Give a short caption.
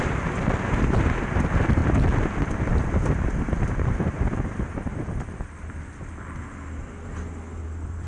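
Wind buffeting an outside-mounted camera's microphone, with tyre roar from a Vauxhall Corsa driving on a wet road.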